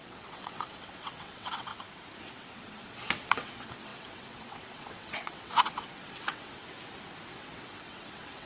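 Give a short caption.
Scattered light clicks and taps as a soldering iron tip and a polyethylene filler strip are worked into a cracked plastic bottle for a plastic weld, over quiet room tone.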